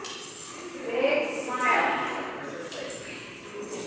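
Short, indistinct voice sounds echoing in a large hall, loudest about a second and two seconds in, with faint light clinks now and then.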